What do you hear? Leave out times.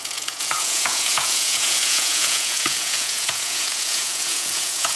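Food sizzling in frying pans while a wooden spatula stirs and scrapes, with scattered light knocks of the spatula against the pan.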